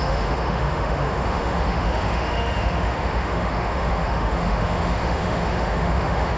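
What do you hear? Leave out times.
Diesel trains running on the track: a steady rumble of engines and wheels throughout.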